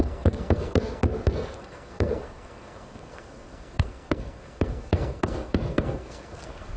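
Asphalt shingle being hammered down with 1¼-inch roofing nails: a quick run of about nine sharp blows, a short pause, then about seven more.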